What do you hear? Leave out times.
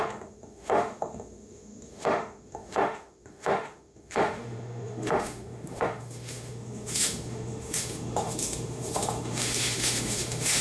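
Chef's knife slicing zucchini.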